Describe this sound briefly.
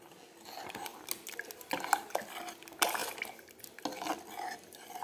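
A spoon stirring thick curry in a pressure cooker pot as curd is mixed in, knocking and scraping against the metal side.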